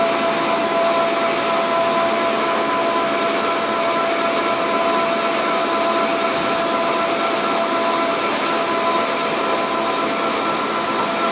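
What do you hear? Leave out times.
Electric water heater inner-tank assembly machine running: a steady mechanical hiss with several high whining tones over it.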